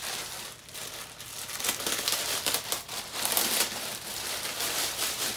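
Clear plastic packaging crinkling and rustling as it is handled and opened, a dense run of crackles that is busiest in the later part and stops just before the end.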